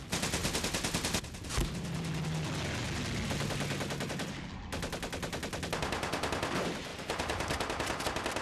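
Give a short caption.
Machine-gun and rifle fire: rapid overlapping bursts of automatic fire with single shots mixed in, almost without a pause.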